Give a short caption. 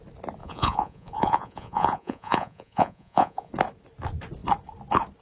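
Close-miked biting and chewing of a block of chalk: many sharp, irregular crunches with crumbly chewing between them.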